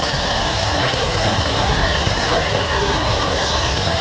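Continuous rattle of airsoft electric guns firing on full auto, several at once, a steady mechanical racket without pause.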